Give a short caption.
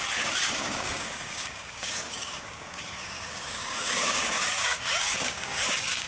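Radio-controlled monster truck driving through mud.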